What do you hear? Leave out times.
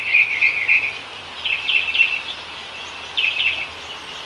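Dawn chorus of songbirds: short high chirps and trilled phrases follow one another with brief gaps, over faint steady background noise.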